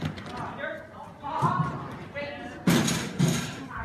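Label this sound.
voice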